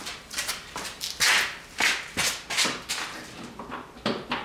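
Plastic trim covers in a Porsche 987 Cayman's front trunk being handled and unfastened by hand: a string of short plastic scrapes, rasps and clicks, the loudest about one and a half seconds in.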